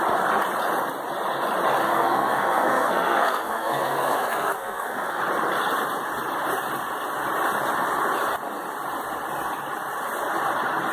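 Battery-powered toy train's small electric motor running with a steady whir as the locomotive goes round its plastic track.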